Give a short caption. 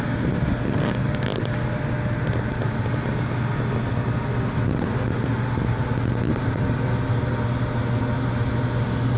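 A steady low hum.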